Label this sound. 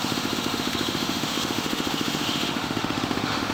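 sawmill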